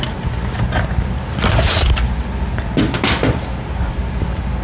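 Cardstock card base being scored and handled: one drawn scraping stroke about two seconds in, with several sharp clicks and taps of the paper and tool.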